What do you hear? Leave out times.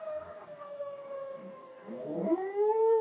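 Springer spaniel howling in response to police sirens.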